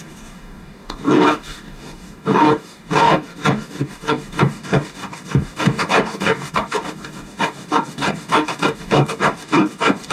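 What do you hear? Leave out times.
Wooden scratch stylus scraping the black coating off a scratch-art card in quick, short, repeated strokes.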